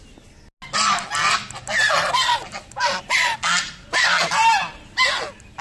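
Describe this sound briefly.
A flock of domestic geese honking, many short calls overlapping.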